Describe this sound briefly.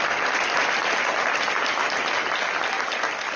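Theatre audience applauding, with a few short calls from the crowd rising over the clapping.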